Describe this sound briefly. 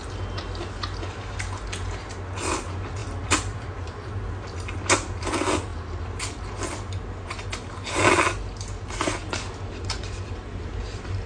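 A person eating instant rice noodles in broth: irregular short slurps and chewing sounds, with a few louder slurps, over a steady low hum.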